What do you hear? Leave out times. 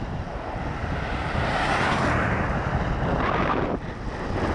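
Wind buffeting the microphone of a camera moving along a road, a loud, uneven rushing rumble that swells and falls in gusts.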